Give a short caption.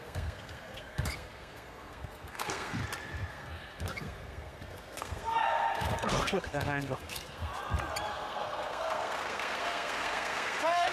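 Badminton rally in an indoor arena: sharp racket strokes on the shuttlecock and squeaks from players' shoes on the court.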